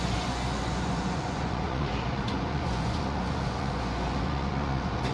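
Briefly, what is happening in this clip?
Tokyo Metro 1000 series subway train running through a tunnel, heard from inside the front car: a steady, even rumble of the running gear.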